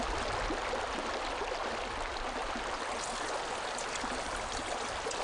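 Shallow mountain stream running over stones: a steady rush of water.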